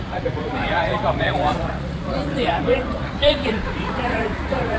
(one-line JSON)
{"title": "Zhongzheng Rd., Xuejia Dist., Tainan City - Traditional market block", "date": "2019-05-15 08:32:00", "description": "In the market block, Fishmonger, Traditional market block, Traffic sound", "latitude": "23.23", "longitude": "120.18", "altitude": "7", "timezone": "Asia/Taipei"}